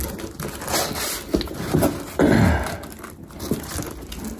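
Plastic protective sleeves of 45 rpm records crinkling and rustling, with a few light clicks, as sleeved singles are handled and pulled from a record case.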